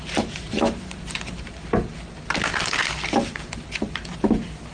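A deck of tarot cards being shuffled by hand: short papery flicks and rustles, with longer bursts of shuffling near the middle and near the end.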